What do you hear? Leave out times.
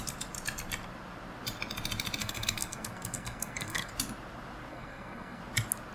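Typing on a computer keyboard: short runs of quick keystrokes with pauses between them.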